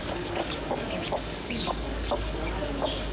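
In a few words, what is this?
hen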